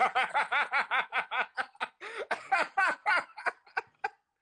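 A person laughing hard in quick repeated bursts, about five a second, trailing off near the end.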